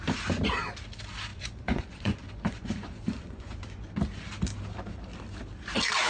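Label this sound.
packing tape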